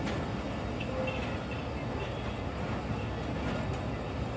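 Passenger train rolling out of a station, heard from an open coach doorway: a steady rumble of wheels on the rails with a few faint clicks and squeaks.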